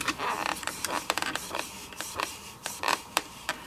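Handheld ink pad dabbed and rubbed against a clear stamp in a hinged acrylic stamping tool: a string of light, irregular taps and clicks with some scratchy scraping of the pad over the stamp.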